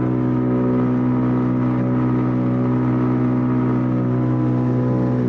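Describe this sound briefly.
A 20-foot Valmetal silo unloader running, belt-driven from its motor and throwing silage, with a steady, even hum made of several pitched tones. It runs smoothly, without clunking or hammering, on a freshly rebuilt impeller with new bearings and paddles.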